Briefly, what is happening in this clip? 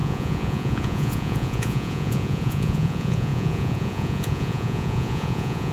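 Steady low background hum, with a few faint light clicks as small 3D-printed plastic chassis parts are handled and pressed together.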